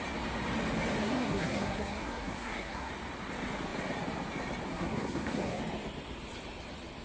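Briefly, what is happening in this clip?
WAP-7 electric locomotive's horn sounding two long blasts as an express train approaches at speed.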